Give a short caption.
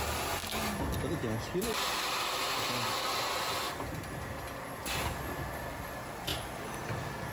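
Colour-mark panel cutting machine running with a steady hum and a faint whine, and a few light clicks.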